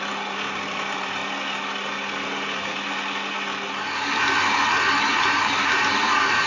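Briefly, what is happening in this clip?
Electric stand mixer running steadily with a dough hook kneading pizza dough in a glass bowl.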